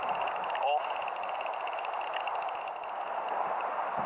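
Steady rushing wind and sea noise on the microphone, with a fast, even ticking high up that stops about three and a half seconds in.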